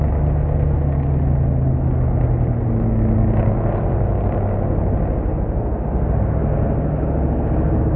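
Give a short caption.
Drag-racing car engines running at full throttle, their pitch climbing and dropping back again and again through the runs.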